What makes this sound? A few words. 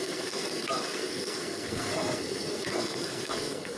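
cow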